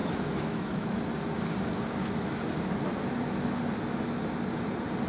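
Volvo crawler excavator's diesel engine running steadily during demolition, a constant hum with a few faint knocks from the rubble.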